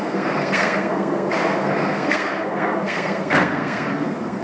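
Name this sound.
machinery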